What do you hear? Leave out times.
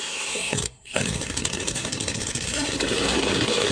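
Cordless impact wrench on a car's lug nut: faint clicks as the nut is started.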